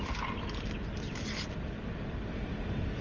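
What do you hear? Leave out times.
Steady low hum of an idling car, heard from inside the cabin.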